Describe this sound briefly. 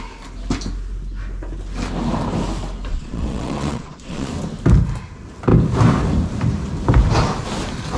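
An old floor covering being pried and pulled up off a wooden parquet floor: scraping and rustling with several sharp wooden knocks.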